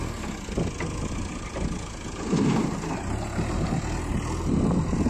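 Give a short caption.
Diesel engine of a JCB 3DX backhoe loader running under load as the machine carries a bucket of soil, with a tractor's diesel engine idling alongside.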